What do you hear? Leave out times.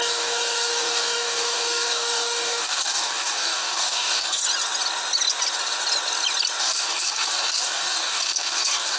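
A steady whine and hiss with several fixed tones.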